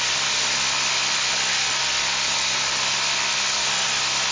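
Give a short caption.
Milwaukee 2850 M18 brushless impact driver hammering steadily under load as it bores a long bit down into a log round, an unbroken rattle from start to finish.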